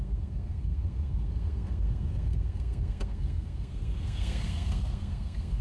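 Steady low rumble of a car driving slowly over an unpaved dirt road, its engine and tyres heard from inside the vehicle, with a faint click about three seconds in.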